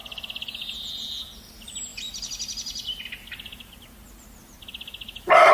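Birds trilling and chirping: several rapid, high, buzzy trills, each lasting about half a second to a second. About five seconds in comes one short, loud animal call.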